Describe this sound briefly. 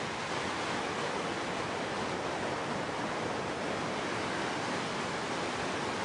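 Whitewater rapids of a mountain river rushing over rocks and logs: a steady, unbroken rush of water.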